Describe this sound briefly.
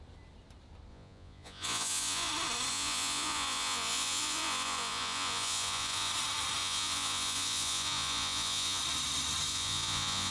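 MIG welding arc on an aluminum flatbed frame.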